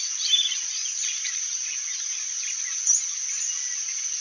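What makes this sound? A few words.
woodpecker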